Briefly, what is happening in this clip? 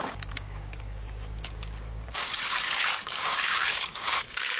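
Water splashing and trickling as cleaned crab pieces are rinsed by hand in a bowl of water. It comes in several spells.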